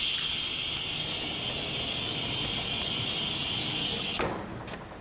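Compressed air hissing steadily on a Hannon 620H hydraulic die cutter as the die is moved out. It starts with a click and stops about four seconds in with a sharp knock.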